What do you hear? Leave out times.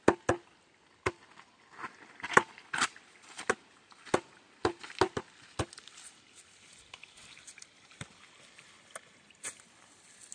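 A shallow creek trickling faintly over stones.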